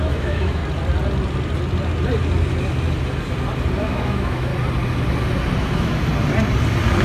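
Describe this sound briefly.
Town street traffic: car and van engines running past, with indistinct voices of people on the street in the background.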